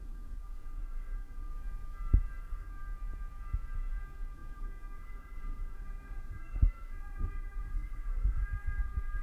Soundscapes > Nature
STeDe tree ex macello 11.38am
Recorded with zoom H1 essential
Padova, FieldRecording